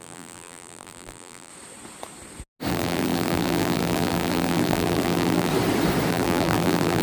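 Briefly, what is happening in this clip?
A faint, steady, high-pitched insect buzz.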